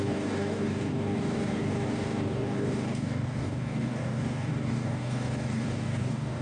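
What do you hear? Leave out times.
IPSO 25 lb commercial front-loading washing machine running a hot wash: a steady motor hum with sudsy water sloshing in the turning drum.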